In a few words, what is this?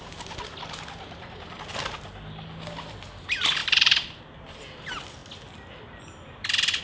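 bird wings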